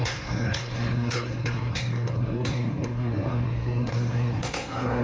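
Metal teppanyaki spatulas striking a flat steel griddle in a series of about ten sharp, unevenly spaced clacks, roughly two a second, over a low steady hum.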